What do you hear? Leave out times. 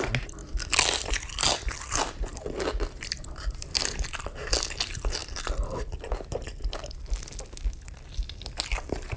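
Close-miked eating of crunchy fast food: repeated crisp bites and crunching chews, in irregular bursts of cracks with no pauses of quiet.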